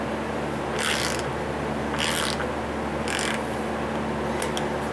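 A hand-turned MPT pipe tap cutting threads into a shock reservoir cap: faint metal scraping strokes roughly once a second, with a single sharp click near the end.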